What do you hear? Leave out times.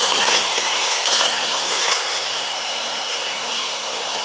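Steady outdoor hiss.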